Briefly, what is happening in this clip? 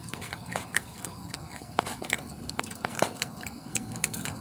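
Young raccoons chewing dry food pellets: a quick, irregular run of sharp crunches and clicks.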